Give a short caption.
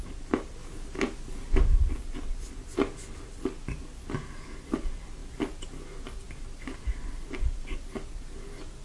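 A person biting and chewing a chunk of dry edible clay.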